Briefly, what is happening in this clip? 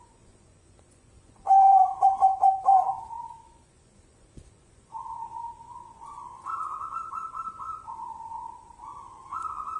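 Zebra dove (perkutut) cooing.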